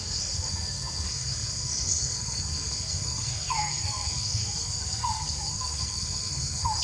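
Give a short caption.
Steady high-pitched insect trilling.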